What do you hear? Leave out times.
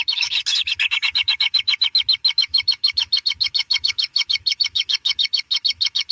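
Kingfisher nestlings begging: a continuous, rapid, high-pitched churring chorus from the chicks in the nest.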